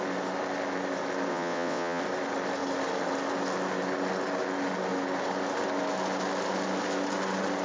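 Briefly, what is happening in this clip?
Petrol lawn mower engine running steadily under load while cutting grass.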